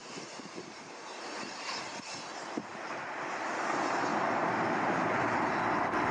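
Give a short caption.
A steam train's coaches rolling away over railway pointwork, with a continuous rumble of wheels on rail.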